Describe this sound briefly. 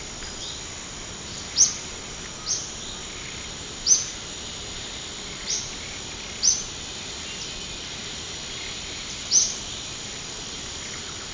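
Forest ambience: a steady high insect drone.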